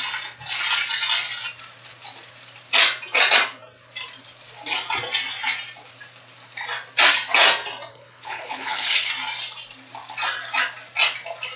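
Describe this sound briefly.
Foil trading-card pack wrappers crinkling and being torn open.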